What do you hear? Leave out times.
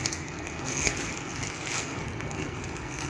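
Clear plastic packaging bag crinkling and rustling as it is handled and cut open with scissors.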